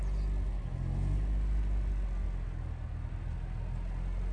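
Nissan 240SX's engine idling, heard close to the rear of the car: a loud, steady, low rumble.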